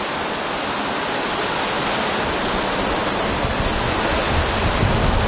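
Wind blowing, a steady rushing hiss, with gusts starting to buffet the microphone in a low rumble about halfway through.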